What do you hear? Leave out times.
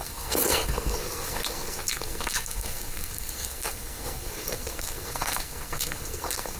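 A person chewing mouthfuls of duck egg curry and rice: a steady run of wet mouth clicks and smacks, with a few louder ones.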